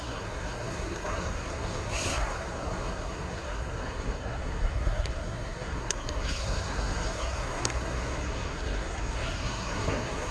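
Low, steady outdoor rumble with a few faint, sharp clicks.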